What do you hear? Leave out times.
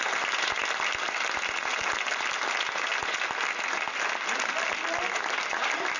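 Theatre audience applauding steadily during a curtain call.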